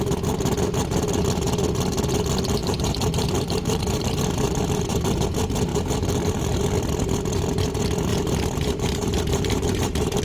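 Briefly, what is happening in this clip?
Turbocharged drag car engine idling steadily, heard up close from its own engine bay.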